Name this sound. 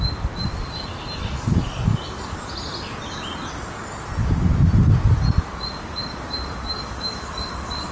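wind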